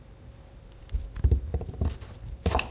VEGETABLES CUTTING - 3
Sound of someone who is cutting vegetables (chicory). Sound recorded with a ZOOM H4N Pro.
Son de quelqu’un qui coupe des légumes (endive). Son enregistré avec un ZOOM H4N Pro.
cut, knife, slice, couteau, eat, cook, legumes, kitchen, legume, nourriture, vegetable, cooking, food